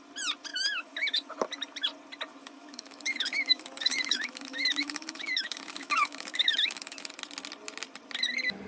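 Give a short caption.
A metal spoon squeaking and scraping against a white bowl while thick ketchup, mustard and mayonnaise sauce is stirred: a quick run of high squeaks and clicks.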